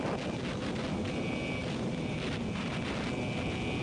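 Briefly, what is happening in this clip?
Yamaha R15 single-cylinder sport bike running steadily at speed, with wind rushing over the microphone. A thin high whine comes and goes.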